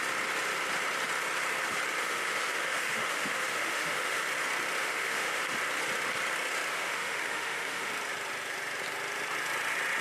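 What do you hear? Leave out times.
A motor vehicle's engine running steadily, a constant drone with a faint whine on top.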